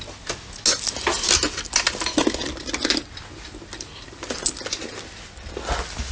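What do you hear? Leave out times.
Scattered light clicks and knocks of small objects being handled and set down, at uneven intervals.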